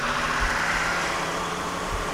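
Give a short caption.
A tram pulling away.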